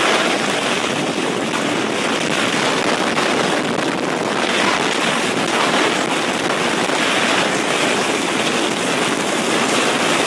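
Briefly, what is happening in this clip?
Heavy rain pouring steadily onto a city street and pavement, a dense, even rush of water noise.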